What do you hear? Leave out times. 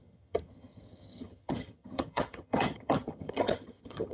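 Plastic toy packaging being handled and opened: runs of rapid plastic clicking and crackling.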